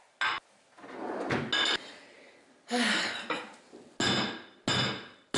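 Hard objects knocking and clinking, each with a brief ring, between scraping rustles. The last three knocks come evenly, a little under a second apart.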